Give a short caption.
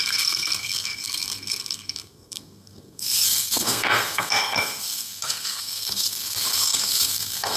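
Walnuts tipped into a stainless steel mixing bowl and the stiff oat, raisin and walnut dough stirred by hand, with rustling, scraping and clinks against the bowl.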